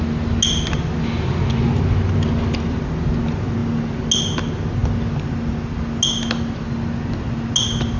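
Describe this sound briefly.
Homemade battery spot welder firing weld pulses through its probe electrodes into nickel strip on 18650 cells.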